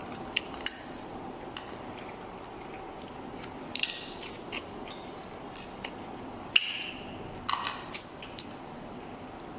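Steamed shrimp being peeled by hand: scattered small crackles and wet clicks of shell coming away, in clusters about three and a half seconds in and again around six and a half to seven and a half seconds in, the sharpest about six and a half seconds in.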